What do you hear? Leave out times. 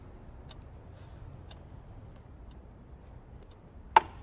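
Two chess moves.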